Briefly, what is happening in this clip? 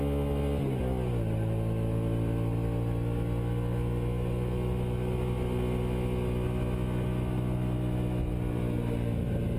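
Motorcycle engine running at a steady cruise, heard from on board.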